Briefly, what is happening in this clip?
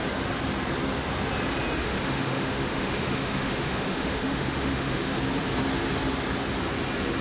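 Bag-in-box flake weighing and filling machine with a vibrating net weighing scale, running steadily with a mechanical hum. Several sharp clicks and knocks sound over the hum.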